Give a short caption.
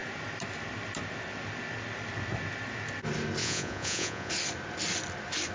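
Makita miter saw motor running and cutting through a thin metal flat bar, its whine rising as it spins up and falling as it winds down. Later come quick rhythmic strokes and a high scraping of metal rubbing on metal as the cut pieces are worked by hand.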